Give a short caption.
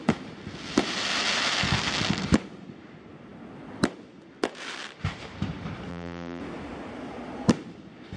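Aerial fireworks shells launching and bursting.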